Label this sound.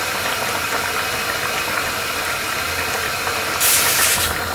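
pouring water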